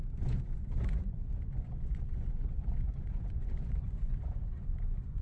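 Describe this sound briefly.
Car running at low speed on a dirt road, heard from inside the cabin: a steady low rumble of engine and tyres.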